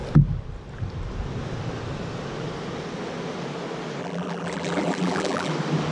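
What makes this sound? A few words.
river water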